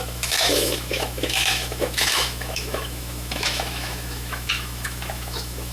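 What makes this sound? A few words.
crab shells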